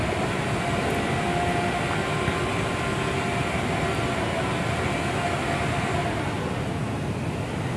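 Steady hiss of a gas stove burner under a pan of simmering curry, without a break and easing slightly near the end.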